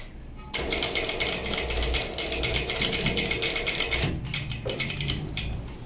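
Industrial sewing machine stitching: a fast, even mechanical clatter that starts about half a second in, runs for some three and a half seconds, then comes in a couple of short bursts as the fabric is fed through.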